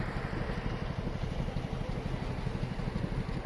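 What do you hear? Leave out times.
Steam traction engine running a belt-driven circular saw bench, a steady machine sound with a rapid, even low beat.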